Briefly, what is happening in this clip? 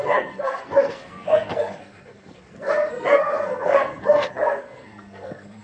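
Several dogs barking and yipping over one another in quick, repeated barks.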